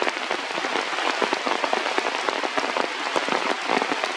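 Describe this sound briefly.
Steady rain falling, a dense, even hiss of many drops that keeps up without a break.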